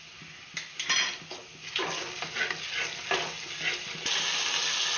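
Wooden spatula stirring and scraping spices frying in oil in a kadai, the strokes starting about a second in. Near the end a loud sizzle starts suddenly as wet onion paste goes into the hot oil.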